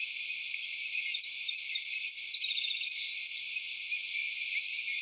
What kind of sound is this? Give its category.
Soundscapes > Nature